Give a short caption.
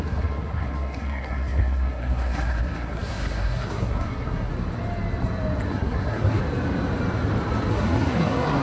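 City street ambience: traffic running along the road.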